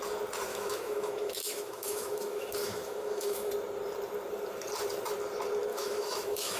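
Spoon cracking the caramelised sugar crust of a crème brûlée and scooping the soft custard: faint crunchy clicks and crackles, with one sharper click about one and a half seconds in, over a faint steady hum.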